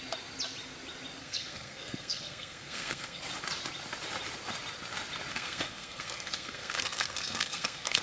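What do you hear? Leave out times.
A small wood fire crackling under a pot of heating water, with a few light knocks.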